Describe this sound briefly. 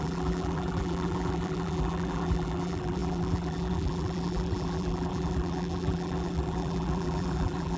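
Small gasoline engine of a trailer-mounted pressure washer running steadily at constant speed.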